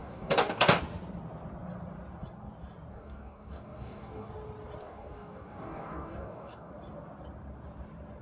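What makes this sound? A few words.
metal parts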